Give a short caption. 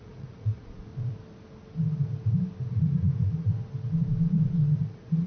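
Low, uneven rumbling background noise that comes and goes, with a faint steady hum underneath.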